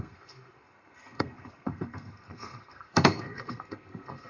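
Several separate knocks and clacks as a pedal kayak's metal-framed seat is handled against the plastic hull and its deck rails. The loudest knock comes a little over three seconds in.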